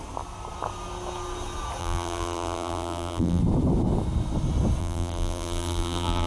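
Electric brushless motor and propeller of an E-flite P-51D Mustang 1.2m RC plane whining as it flies past, the pitch falling with each pass, twice. About three and a half seconds in, a low rumble of wind on the microphone comes in suddenly.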